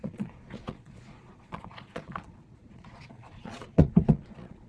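Leather planner covers handled by hand: scattered rustling and light taps, with a quick run of three knocks about three and a half seconds in as the planner is lifted and opened.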